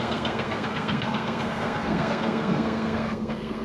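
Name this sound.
excavator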